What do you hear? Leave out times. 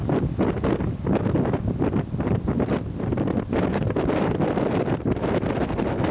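Wind buffeting the microphone in irregular gusts, over the steady low drone of the schooner's engine as it motors under bare poles.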